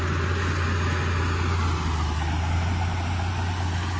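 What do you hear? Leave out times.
Komatsu D31P crawler bulldozer's diesel engine working steadily under load, a strong low hum with heavy mechanical noise over it, its note shifting a few times.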